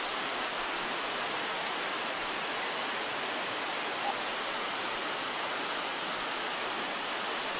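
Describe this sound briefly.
Steady rush of waterfalls pouring into a lake.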